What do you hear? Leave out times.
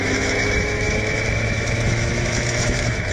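Suzuki GSF600 Bandit's inline-four engine running on the move, with wind noise over the microphone.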